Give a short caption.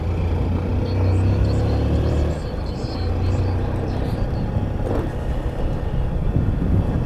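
Honda CG 160 Fan motorcycle's single-cylinder four-stroke engine running while riding through city traffic. The engine note rises and falls as it speeds up and slows.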